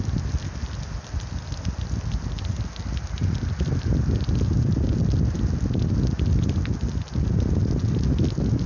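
Heavy rain and hail pelting down, a dense patter of sharp hits over a steady hiss, with a low rushing rumble that swells about three seconds in.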